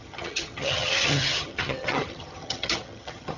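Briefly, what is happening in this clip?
Cloth rustling with scattered clicks and knocks from handling a baby's sleeping bag and moving about a small room.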